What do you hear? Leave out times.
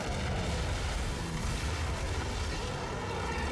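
Film battle soundtrack: propeller warplanes' engines droning overhead, their pitch sliding slowly up and down as they pass, over a deep continuous rumble.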